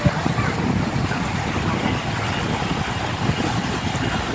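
Open river-cruise boat under way: a steady rush of water along the hull mixed with boat noise and wind on the microphone.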